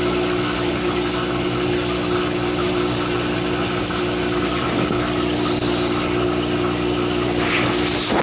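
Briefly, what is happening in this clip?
Aquarium equipment running: a steady motor hum with continuous bubbling and trickling water from the air stone and filters.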